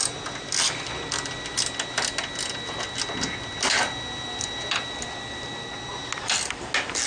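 Hand ratchet clicking in short, irregular runs as the fairing's fork clamp bolts are loosened.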